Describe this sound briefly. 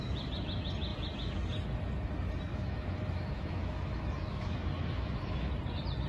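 Small birds chirping.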